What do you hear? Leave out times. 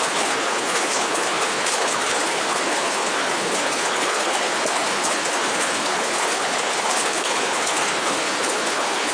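Steady rain falling onto wet ground and shallow puddles: an even hiss with scattered individual drop splashes.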